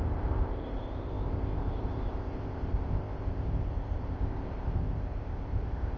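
Motorcycle riding along a road, with wind rushing over the microphone and the engine's steady hum underneath.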